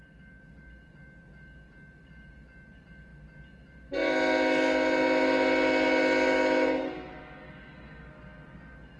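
GE ES44C4 diesel locomotive's air horn sounding one long blast of about three seconds, starting a little under halfway in. It is a warning for the grade crossing, over the faint steady sound of the approaching train.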